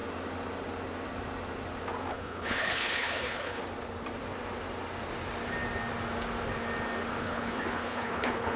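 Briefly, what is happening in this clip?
Volvo EC210 excavator's diesel engine running steadily under hydraulic load as its LogMax 7000XT harvester head feeds and delimbs eucalyptus stems, with scattered cracks and knocks.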